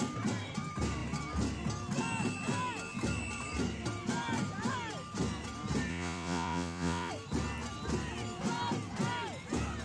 Soundscapes > Urban
protest sounds 09jan2026 minneapolis ice
2026 Anti ICE protest sounds recorded in downtown minneapolis on 09Jan2026, 2026-01-09 at 8:43 PM including a tuba, trumpet, sax, percussion drums, and various other instruments as well as chants, raw audio with a stock mastering plugin applied, explicit language, immigration protest, Minnesota Renee Good murder.
2026, drum, ice, immigration, out, protest, sax, tuba